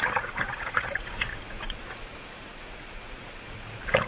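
Wing paddle blades splashing into and out of flat water with kayak strokes: a cluster of small splashes and drips in the first second and a half, then a sharper single splash about four seconds in.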